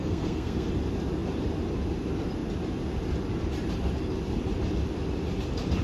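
New York City subway train running on elevated track, heard from inside the car: a steady low rumble from the wheels and running gear, with a few faint clicks.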